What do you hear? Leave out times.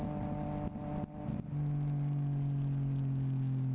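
Motorcycle engine running at speed.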